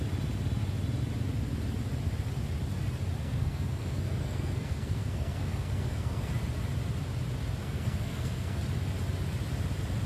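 Steady low rumble of street traffic, motorbikes and cars, with faint voices in the background.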